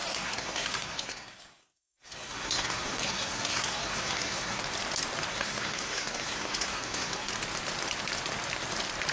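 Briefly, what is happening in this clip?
Steady rain falling: an even hiss dotted with many small drop ticks.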